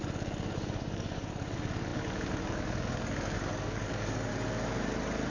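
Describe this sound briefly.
Wood chipper's Honda two-cylinder four-stroke gas engine running at raised throttle while the chipper disc spins up to speed.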